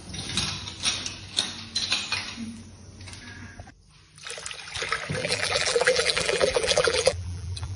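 Steel dishes being washed under a running kitchen tap, with utensils clattering against each other. After a brief lull, water pours steadily into a metal pot for about three seconds and then cuts off suddenly.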